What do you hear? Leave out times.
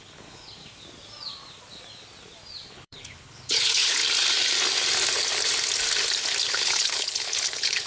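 Whole fish deep-frying in hot oil in a wok.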